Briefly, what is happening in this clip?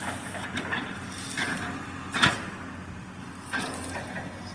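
Diesel engine of a Cat knuckleboom log loader running steadily.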